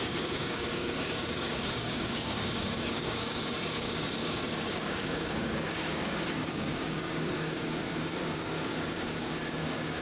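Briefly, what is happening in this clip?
Large 3D printer running a print: NEMA 23 stepper motors turn Igus high-helix lead screws to move the gantry, making a steady mechanical hum.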